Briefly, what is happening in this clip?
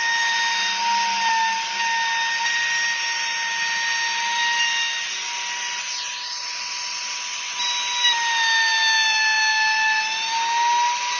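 Compact trim router running with a high steady whine as it cuts along the edges of wooden boards.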